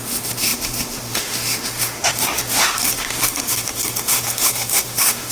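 Knife cutting along the back of a bighead carp, a run of faint irregular crackles and scrapes starting about two seconds in.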